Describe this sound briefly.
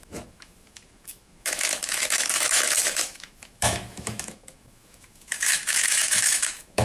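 Plastic 3x3 puzzle cubes turned rapidly by hand.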